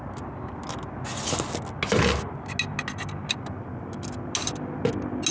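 Metal clinks and scraping of a 17 mm ring spanner working the oil drain plug loose on a Yamaha YBR motorcycle engine, with a louder knock about two seconds in and a run of clicks near the end.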